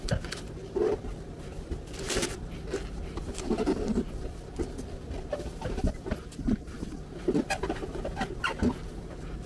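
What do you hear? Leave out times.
Irregular handling noise of hand work on a PC case panel and its vinyl skin: scattered sharp clicks and taps with soft rustling.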